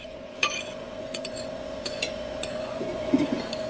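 Cutlery clinking against plates and dishes at a dinner table: several light, separate clicks, over a steady faint hum in the recording.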